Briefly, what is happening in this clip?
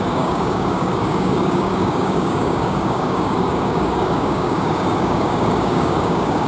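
Waves breaking on a beach: a steady wash of surf noise.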